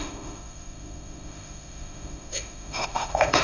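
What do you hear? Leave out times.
Small kitchen handling sounds as ingredients go into a Blendtec blender jar.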